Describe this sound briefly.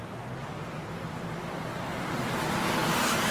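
City street traffic ambience with a siren.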